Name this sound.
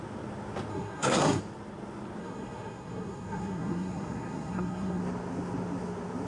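camera handling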